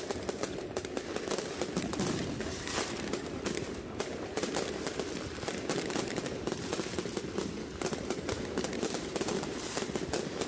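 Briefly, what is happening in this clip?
Fireworks going off in a dense barrage: continuous rapid crackling and popping of many bursts at once.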